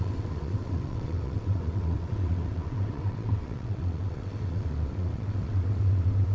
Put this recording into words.
In the hills of rock tunnel inside, sound of the waves, Zoom H6 +Rode NT4